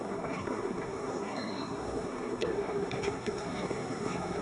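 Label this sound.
ambient noise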